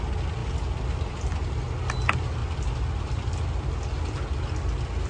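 Steady low background hum, with two faint clicks of the rice cooker's control-panel buttons being pressed about two seconds in.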